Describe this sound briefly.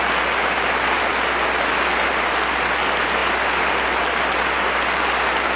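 A concert audience applauding, a long steady round of clapping with no break.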